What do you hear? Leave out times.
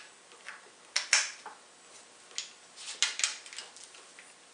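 Irregular metallic clicks and clinks of a 13 mm socket on a speed-brace handle being fitted to and turning out the 8 mm bolts of a Rotax 582 gearbox's aluminium housing.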